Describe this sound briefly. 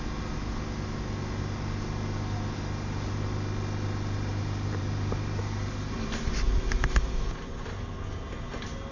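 Scania electric bus's traction motor whining inside the cabin over road and tyre noise.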